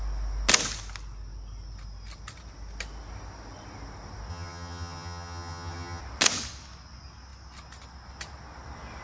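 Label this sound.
air rifle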